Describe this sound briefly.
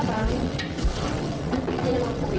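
Food sizzling in a hot frying pan while being stirred, with irregular scrapes and taps of the spatula against the pan.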